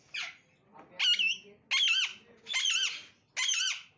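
A parakeet calling: five loud, harsh screeches, the first a quick falling sweep, then four calls that rise and fall in pitch, a little under a second apart.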